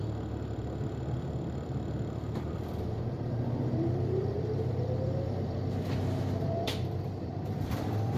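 Interior of a 2021 New Flyer XDE40 Xcelsior diesel-electric hybrid bus under way: a steady low rumble and hum, with a whine rising in pitch from about three and a half seconds in as the drive speeds up. A sharp click comes about six and a half seconds in, and a brief louder burst of noise near the end.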